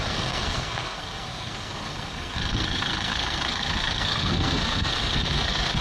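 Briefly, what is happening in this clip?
Traffic on a rain-wet street.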